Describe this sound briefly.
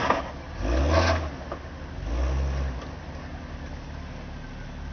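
Jeep Cherokee XJ engine revving up and down in repeated bursts under load as the Jeep crawls over a boulder.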